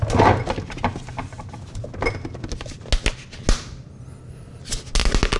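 Hands rummaging on refrigerator shelves, with plastic containers and packaging rustling and knocking. There are a few sharp clicks about three seconds in and a quick rattle of clicks near the end.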